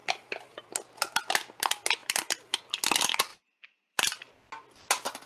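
Metal cans being crushed: a dense run of sharp crackling and crinkling clicks, with a brief pause about three and a half seconds in before more crackling.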